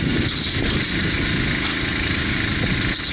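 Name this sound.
water spray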